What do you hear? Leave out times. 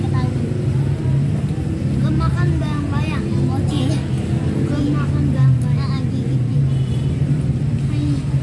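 A steady low hum, as of a motor or machinery, runs loud and unchanging, with faint voices in the background now and then.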